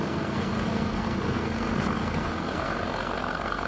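Caterpillar 3208T turbocharged V8 diesel engine running steadily at idle, out of its vehicle.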